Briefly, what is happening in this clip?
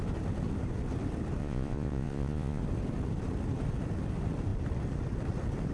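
Motorcycle being ridden at steady speed: a constant low rumble of engine and passing air, with a faint steady hum that fades in and out.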